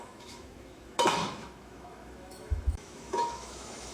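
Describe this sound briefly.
A stainless steel lid and utensil clanking against a metal cooking pot as the pot is covered: about four sharp metallic clanks, each with a short ring.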